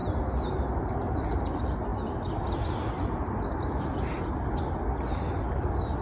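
Small birds chirping now and then, in short high calls, over a steady low background rumble.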